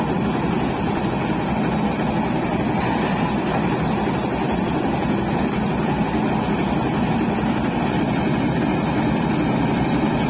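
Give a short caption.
Claas combine harvester running as it cuts a dry crop. Its engine and header make a steady, loud mechanical noise, heard up close.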